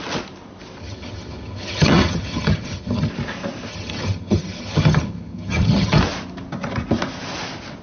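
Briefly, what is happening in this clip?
A cardboard shoe box being handled and opened, with tissue paper rustling and crinkling.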